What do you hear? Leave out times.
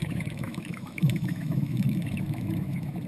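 Underwater noise on a scuba diver's camera.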